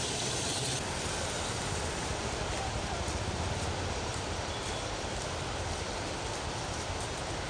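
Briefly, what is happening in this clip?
Helicopter rotor and engine noise heard from inside the cabin, a steady rumble with fast rotor pulsing.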